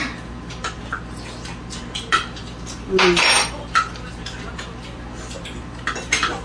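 Forks and spoons clicking and scraping against plates and bowls while people eat, in scattered light clinks. A brief murmur from someone a little past halfway.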